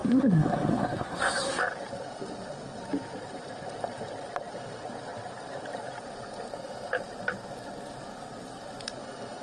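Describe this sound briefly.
Scuba diver breathing through a regulator underwater.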